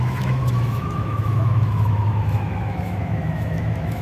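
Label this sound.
siren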